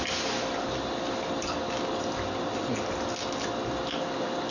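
Soft, wet chewing of fried fish with the mouth closed, with a few faint mouth clicks scattered through.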